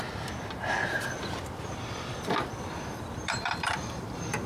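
Electrical connectors being pushed onto a 2005 Ford F-250's FICM (fuel injection control module), with sharp plastic clicks as they seat: one click about two and a half seconds in, then a quick run of three or four clicks a second later.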